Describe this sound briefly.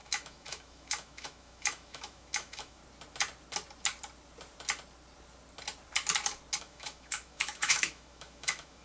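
Computer keyboard keys tapped in irregular clusters of quick clicks, as hotkeys are pressed while working in 3D modelling software. Under them runs a steady low hum from a fan in the room.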